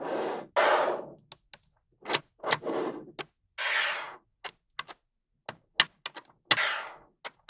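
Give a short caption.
Small neodymium magnetic balls snapping together with sharp, irregular clicks, between short rattling swishes as strings of balls slide and roll against each other.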